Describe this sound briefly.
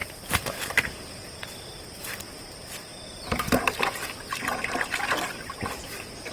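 Steady high-pitched insect chorus, crickets or similar, held on two high notes.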